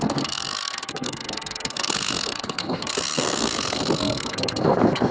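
Fishing reel ratcheting in dense runs of fine clicks while a heavy fish is played on a bent rod, with wind on the microphone.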